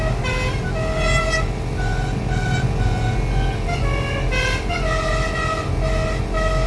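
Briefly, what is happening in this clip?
Multi-trumpet 'basuri' telolet horn, a set of twelve trumpets, playing a tune of quick stepped notes, the notes later held longer and overlapping into chords, heard from inside the moving car over steady road and engine rumble.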